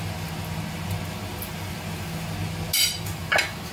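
Two sharp clinks of crockery, about three seconds in and again half a second later, as a ceramic plate of sliced onions is picked up, over a steady low hum.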